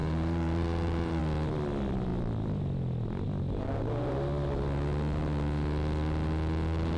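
Yamaha R15 V3 motorcycle's single-cylinder engine running through a Ronin Black Katana aftermarket racing exhaust while riding. The revs hold steady, drop for a second or so near the middle, then climb again about three and a half seconds in and hold.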